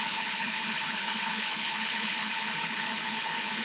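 DeWalt cordless drill turning a hole saw through an ATV's plastic body panel: a steady motor whine over the hiss of the saw teeth cutting the plastic.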